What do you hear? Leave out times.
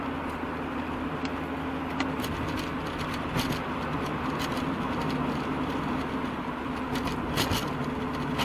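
Steady road noise of a moving car: an even hum with scattered light rattles and clicks.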